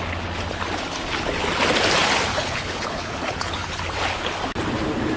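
Sea surf washing and foaming over a rock platform, swelling louder about one and a half seconds in, with wind rumbling on the microphone.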